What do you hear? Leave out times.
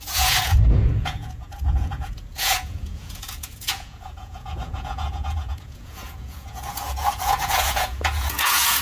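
Offset aviation tin snips cutting galvanized sheet steel along a marked line.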